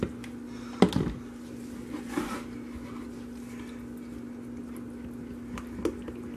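A spatula scooping and stirring thick cold-process soap batter in a plastic cup makes soft squishy scrapes, with a few light knocks of spatula and cups, the loudest about a second in. A steady low hum runs underneath.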